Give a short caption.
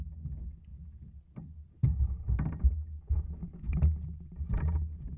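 Water slapping against the hull of a flats skiff.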